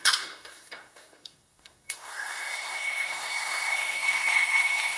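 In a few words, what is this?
electric motor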